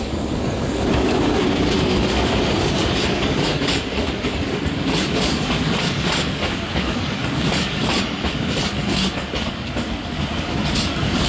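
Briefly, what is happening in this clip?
Two passenger trains passing each other on adjacent tracks.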